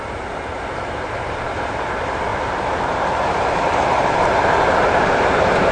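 Diesel locomotive engine working, a low throbbing beat under a rushing noise that grows steadily louder.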